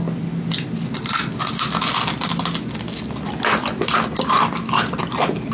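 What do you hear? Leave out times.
Close-miked chewing and crunching of Chinese takeout food, including crispy fried wontons: irregular crunches with quieter chewing between them.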